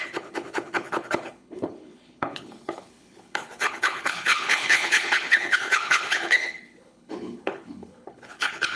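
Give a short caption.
Hand file rasping on PVC pipe in quick back-and-forth strokes, in about five bouts with short pauses between them. It is widening a cut opening in the pipe that is still too tight for the part meant to fit into it.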